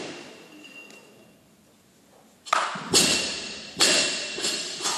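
A series of sharp knocks in an echoing sports hall, each followed by a high metallic ring that dies away. The first, loudest, opens the sequence; five more come in quick succession about three to five seconds in.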